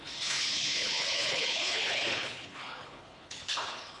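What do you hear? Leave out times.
Knocks, taps and thuds of an LED light fixture being handled and mounted on a garage ceiling.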